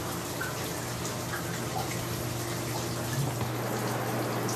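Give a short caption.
Shower running: a steady hiss of falling water, with a low steady hum underneath.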